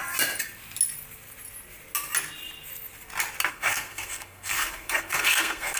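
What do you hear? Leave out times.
Stainless steel steamer pot, lid and perforated steamer basket knocking, clinking and scraping as they are lifted and set down. The clanks come irregularly.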